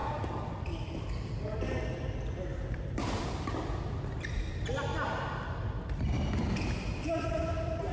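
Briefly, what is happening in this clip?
Badminton rally in a large, echoing sports hall.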